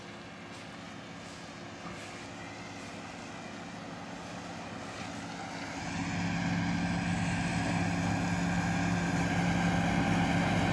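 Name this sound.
windrower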